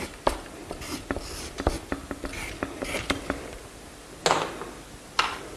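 Crayon strokes on paper: a run of short scratches and light taps as stripes are coloured in, then two louder brief rustles near the end.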